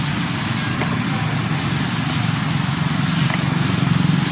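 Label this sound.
vehicle engine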